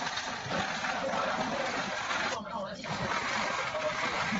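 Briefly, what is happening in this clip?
Rapid, continuous scratchy scribbling of a colour stick on paper, hatching in a background.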